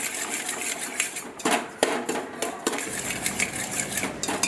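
Perforated steel spoon scraping and clinking against the bottom and sides of a stainless steel pot in irregular strokes while stirring dry rice flour as it roasts.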